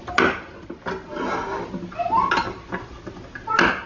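A hand-held can opener working a can of chicken broth: a sharp metallic click about half a second in and another near the end, with scraping, grinding metal in between.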